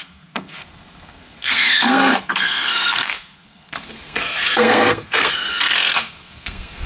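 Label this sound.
power drill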